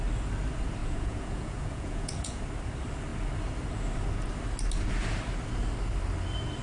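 Computer mouse button clicking four times, about two and a half seconds apart, each click a quick pair of snaps, over a low steady hum.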